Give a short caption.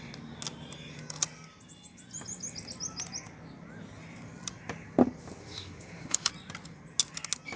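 A few sharp metal clicks and taps from a ring spanner worked on the valve tappet adjuster of a small single-cylinder motorcycle engine.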